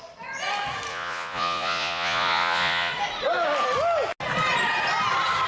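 Gym basketball game: spectators shouting and cheering over squeaking sneakers and the ball bouncing on the hardwood. Voices grow louder about a second in. The sound drops out abruptly for a moment a little past three and a half seconds in, then carries on.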